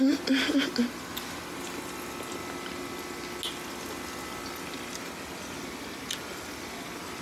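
A woman's voice humming briefly. Then a faint, steady sizzle of frying grease, with a few soft clicks.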